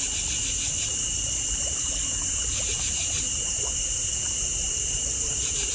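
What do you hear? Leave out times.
Insect chorus.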